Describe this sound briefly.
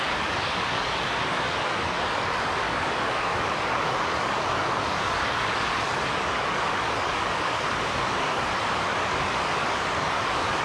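Water rushing over a low weir close by: a steady, even rush that does not change.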